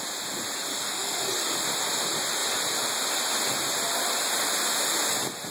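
Torrential rain and strong wind of a severe thunderstorm, a dense, steady rush that builds over the first couple of seconds and drops off abruptly about five and a half seconds in.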